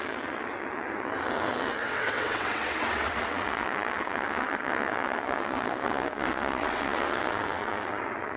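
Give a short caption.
Steady road and wind noise from riding in a moving vehicle.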